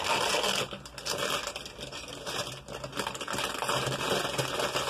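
Crinkling and tearing of a small plastic LOL Surprise blind-bag wrapper as it is bitten and pulled open and then handled, an irregular scratchy rustle that is loudest in the first second.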